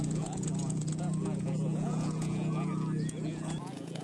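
Several people shouting and calling at once, the cries that handlers use to bring a racing pigeon down to the kolong, over a steady low mechanical hum. The hum drops away abruptly near the end.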